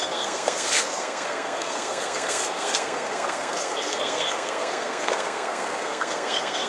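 Steady rush of a wide river flowing past the bank, with a few short high bird chirps and a couple of faint clicks.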